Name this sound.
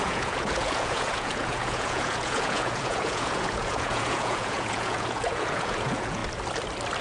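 waves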